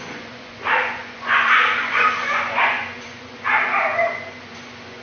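Other shelter dogs barking: a bark at the start, another about a second in, a quick run of several barks in the middle, and one more near the end.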